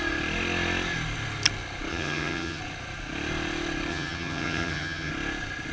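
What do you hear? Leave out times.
Dirt bike engine running while being ridden. The engine note repeatedly dips and rises again as the throttle is eased and opened.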